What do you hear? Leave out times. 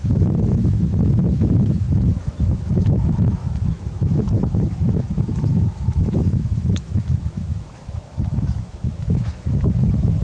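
Wind buffeting the microphone, a loud low rumble, with leaves rustling.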